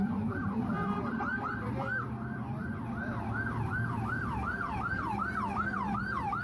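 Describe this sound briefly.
NYPD police siren.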